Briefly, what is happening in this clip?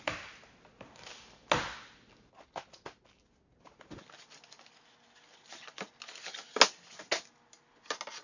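Heavy cardboard shipping boxes and steel plate being set down and slid on a workbench: a series of thuds and scraping rustles.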